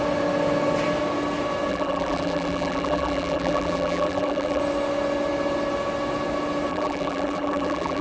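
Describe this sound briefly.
Steady mechanical hum of workshop machinery.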